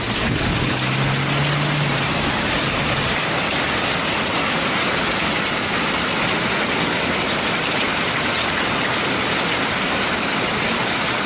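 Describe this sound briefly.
Heavy thunderstorm rain pouring steadily on a back porch and yard, heard through an opened back door.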